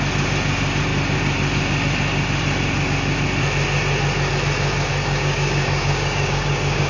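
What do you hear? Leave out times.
A steady low machine hum, unchanging in level throughout.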